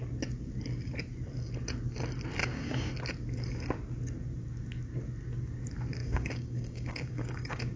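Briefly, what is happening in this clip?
Close-miked chewing of a McDonald's Filet-O-Fish sandwich: soft, steady wet mouth sounds with many small clicks and smacks.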